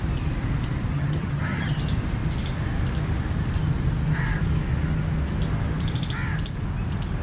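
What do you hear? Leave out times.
Palm squirrels chipping.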